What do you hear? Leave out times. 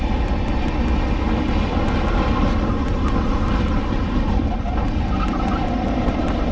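Onboard sound of a SODI LR5 rental kart's 160cc four-stroke engine running under race load. The note rises and falls a little as the driver accelerates and lifts through the corners.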